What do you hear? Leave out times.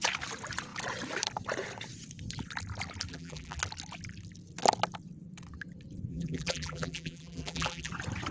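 A hand sloshing and splashing through shallow water over mud while digging for clams by hand, irregular splashes with trickling in between.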